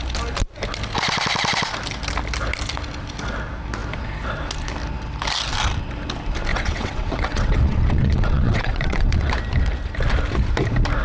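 Airsoft rifle firing a short rapid full-auto burst about half a second in, then scattered single clicks. A low rumble builds near the end as the player moves.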